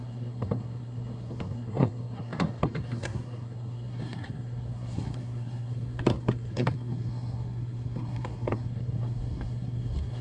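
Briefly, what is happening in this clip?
Hard plastic knocks and clatter as a bass and a plastic fish-measuring board are handled in a plastic kayak, a handful of sharp clunks spread through, over a steady low electric hum.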